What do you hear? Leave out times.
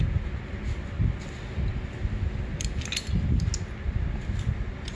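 Scattered metal clinks and clicks from a homemade clutch holding tool, C-clamp locking pliers with welded steel C-channel jaws, as it is handled and fitted against a dirt bike's clutch basket.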